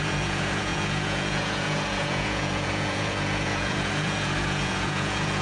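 Hoover front-loading washing machine running its final spin cycle, the drum turning the wet washing with a steady motor hum.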